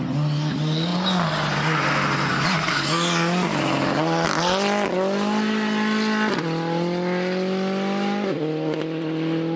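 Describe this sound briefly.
Rally cars, one of them a Ford Fiesta, driving flat out along a special stage, cut one pass after another. Their engines climb steeply in pitch and drop back again and again with each gearshift and lift off the throttle.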